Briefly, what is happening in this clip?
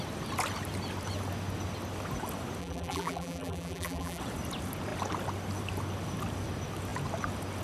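Birds calling over a steady low hum and a wash of noise, with a few sharp clicks.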